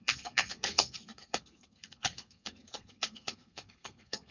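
A deck of oracle cards being shuffled by hand: a run of quick, irregular card snaps and flicks, about four a second, with a short pause about two seconds in.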